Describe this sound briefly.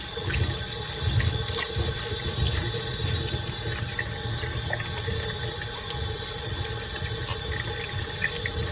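Tap water running onto a lemon and splashing in a sink as it is scrubbed with a sponge.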